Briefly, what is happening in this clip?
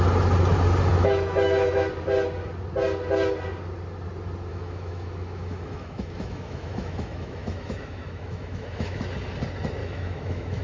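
Passing trains: the steady rumble and whine of a Metro-North electric train pulling out.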